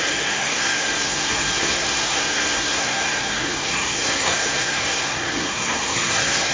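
Samsung Jet VS70 cordless stick vacuum running steadily on carpet. Its motor whine holds one high pitch over the rush of suction.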